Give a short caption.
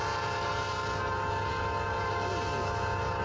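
Norfolk Southern diesel freight locomotive approaching, its low engine rumble growing louder.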